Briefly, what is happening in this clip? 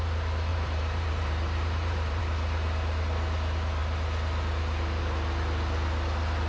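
Semi truck tractor driving without a trailer.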